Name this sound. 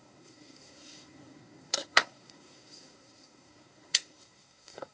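metal parts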